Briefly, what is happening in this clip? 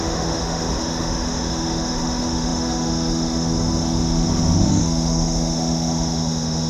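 A boat's small motor hums steadily, its pitch stepping up or down a few times, over a constant high buzz of insects.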